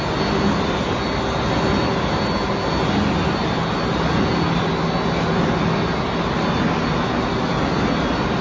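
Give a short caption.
Paper straw production line running at speed: a steady, even machine noise with a faint low hum beneath it.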